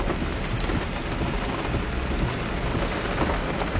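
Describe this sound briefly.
Rain falling on a car's roof and windshield, heard from inside the car: a steady dense hiss peppered with many small sharp drop impacts.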